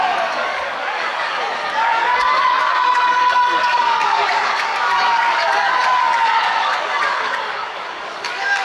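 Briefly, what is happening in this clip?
Voices of a crowd shouting and calling out in a large sports hall, rising and falling in phrases, with a basketball bouncing on the hardwood court.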